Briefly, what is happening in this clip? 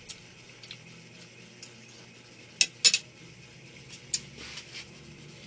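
A metal spoon clinking against a dish a few times.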